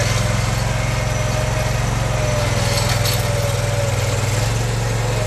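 Vermeer SPX25 vibratory plow's engine running steadily, a constant low hum with a faint steady whine above it.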